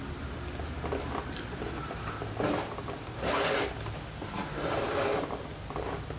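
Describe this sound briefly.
Hand-stitching thread being drawn through the stitch holes of a saddle's leather seat.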